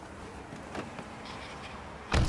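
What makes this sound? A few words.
car door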